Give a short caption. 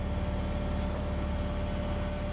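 Mizuma Railway 1000 series (ex-Tokyu 7000 series) electric train standing at a platform, its onboard equipment giving a steady hum and rumble.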